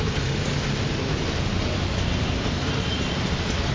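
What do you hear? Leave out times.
Auto-rickshaw engine running steadily under a ride through busy street traffic, heard from inside the open-sided rickshaw. Now and then a short horn beep sounds from the surrounding traffic.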